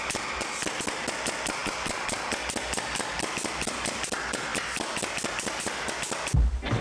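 Pneumatic nail gun firing a rapid, even string of sharp shots, driving nails into a wooden stud frame. A heavy thump comes near the end.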